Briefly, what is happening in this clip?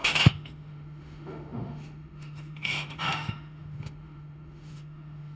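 Hand tools handled on a perforated galvanised steel cable tray: a tape measure, a steel square and a marker pen. They make scattered clicks, knocks and scrapes.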